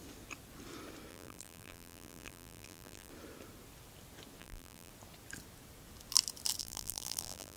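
Crisp baked phyllo pastry of a tahini-hazelnut roll crunching and crackling: faint scattered small crackles, then a louder burst of crunching about six seconds in.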